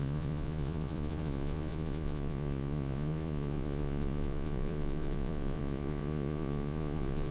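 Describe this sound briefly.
Helicopter in flight: a steady, loud drone of rotor and engine with several constant hum tones.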